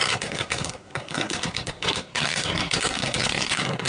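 Clear plastic bag crinkling as the squishy toy inside it is handled and squeezed: a quick, irregular crackle that thins out about a second in and grows busier from about halfway.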